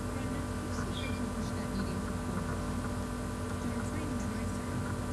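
Steady electrical hum, with faint muffled dialogue underneath.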